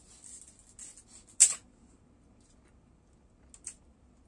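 Chopstick and its paper sleeve being handled: a light papery rustle, then one sharp click about one and a half seconds in, and two faint ticks near the end.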